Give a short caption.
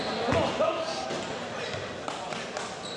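Basketball game in a large, echoing gym.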